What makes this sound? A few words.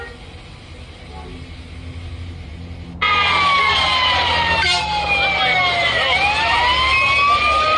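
siren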